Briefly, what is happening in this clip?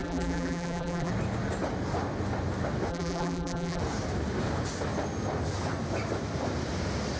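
A freight train top-and-tailed by two Class 56 diesel locomotives passing close by, their Ruston V16 diesel engines running with wheels clattering over the rails.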